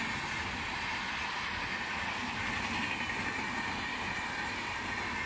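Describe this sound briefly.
An express train's LHB passenger coaches running through at speed.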